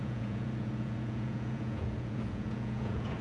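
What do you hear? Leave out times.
Compact excavator's diesel engine running steadily.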